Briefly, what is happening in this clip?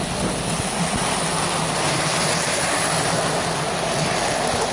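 Hornby model diesel locomotive and its wagons running on the track.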